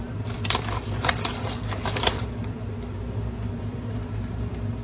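Handling noise: a quick run of clicks and rustles from about half a second in to just past two seconds, the sharpest near the end, over a steady low hum.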